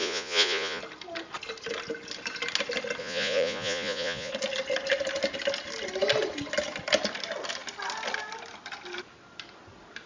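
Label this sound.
pouring water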